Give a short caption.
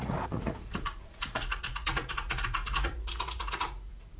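Typing on a computer keyboard.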